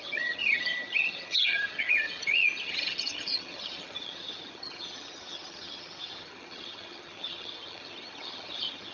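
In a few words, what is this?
bird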